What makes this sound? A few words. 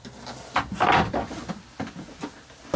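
footsteps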